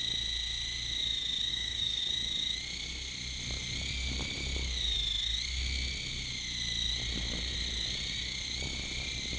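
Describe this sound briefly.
Colco Apache AH-64 model helicopter in flight, heard close up: a steady high motor-and-gear whine whose pitch dips and recovers a few times with the throttle, over a low buffeting rumble of wind on the microphone.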